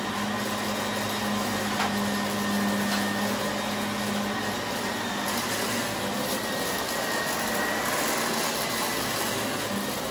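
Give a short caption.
Vacuum cleaner running steadily over carpet, with a few sharp ticks as bits of confetti are sucked up.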